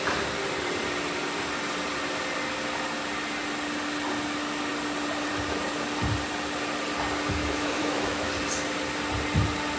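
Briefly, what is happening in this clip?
Robot vacuum cleaners running: a steady whirring hum with a low, even tone, broken by a few short knocks.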